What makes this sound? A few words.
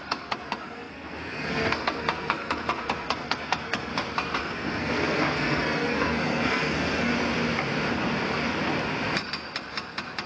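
hydraulic breaker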